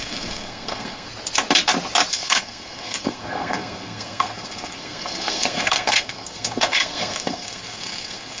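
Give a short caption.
Hard plastic clicks and clatter of alcohol markers being handled: caps pulled off and snapped back on and pens set down against the others on the cutting mat, in irregular bursts.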